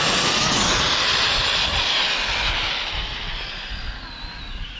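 ARRMA Limitless RC speed-run car's brushless electric motor whining and its tyres rushing on asphalt as it passes at high speed. It is loudest about a second in, then the whine drops in pitch and fades as the car speeds away.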